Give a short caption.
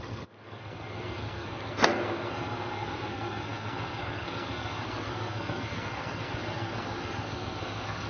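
Hardinge HLV-H toolroom lathe running under power with a steady hum.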